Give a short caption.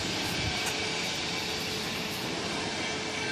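Steady, loud industrial machinery noise with a high-pitched whine that comes and goes several times.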